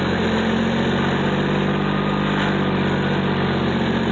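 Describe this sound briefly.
Heavy diesel engines running steadily.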